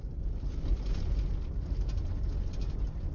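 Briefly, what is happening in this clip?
Steady low rumble of a vehicle driving on a gravel and dirt road, heard from inside the cab.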